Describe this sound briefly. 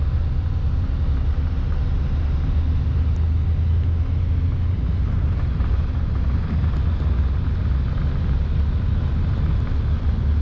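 Cabin noise of a jet airliner on its takeoff run: steady engine noise over a low rumble of the wheels on the runway.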